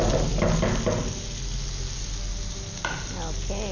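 Mutton pieces frying in hot oil with dried red and green chillies, sizzling steadily, with a spatula stirring and scraping them in the pan for the first second or so. A single sharp clink about three seconds in.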